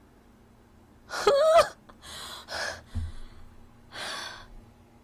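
A woman's short, rising voiced gasp about one and a half seconds in, followed by a few breathy laughing exhales, and a brief click near the end.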